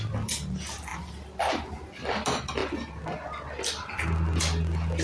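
Spoons clinking against bowls and plates while eating, several sharp clinks spread out a second or so apart. A low steady hum comes in about three and a half seconds in.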